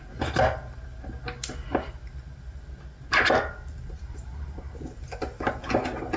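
Small metal parts of an ARMASPEC SRS Gen 4 recoil spring assembly clicking and knocking as hands compress the spring and fit the guard with a pin: three sharp clacks, the loudest near the middle, among lighter ticks.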